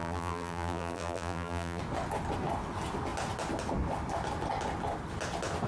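Wooden stirring stick scraping and tapping inside a plastic cup, working colloidal silica and chopped glass fibre into polyester resin to make a thick paste: a run of faint, irregular clicks.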